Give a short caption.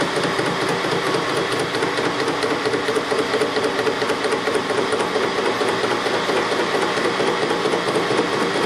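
Metal lathe running with a BMW motorcycle connecting rod spinning off-centre in its chuck.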